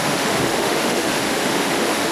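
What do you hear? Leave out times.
Fast-flowing mountain stream rushing past: a steady, dense roar of whitewater.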